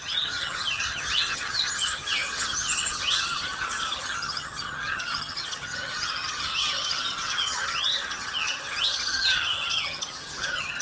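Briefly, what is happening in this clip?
Wetland birds calling at once in a dense chorus of overlapping chirps and whistles, with one short arching call repeated again and again.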